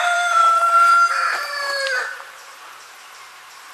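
Rooster crowing: one crow lasting a little over two seconds, its pitch dropping at the end.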